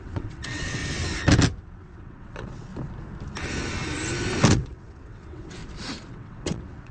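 Small cordless drill-driver spinning in short bolts on a car door panel: three short whirring runs about three seconds apart, each stopping with a sharp snap as the bolt seats.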